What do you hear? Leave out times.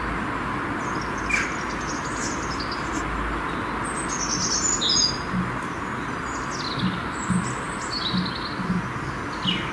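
Small birds chirping and singing over a faint steady outdoor hiss.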